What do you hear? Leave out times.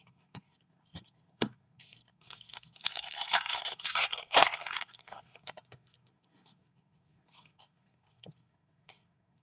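Trading cards sliding and flicking against each other with scattered light clicks.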